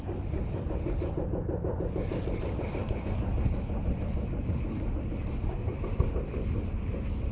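Shimano Metanium DC baitcasting reel being cranked steadily, winding in line, over a steady low rumble.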